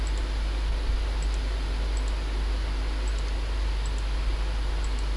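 Steady hiss with a low electrical hum underneath, and faint short ticks repeating about every half second.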